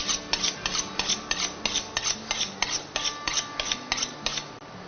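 Kitchen knife being sharpened: the blade is drawn against a sharpener in quick, even strokes, about four a second, which stop near the end.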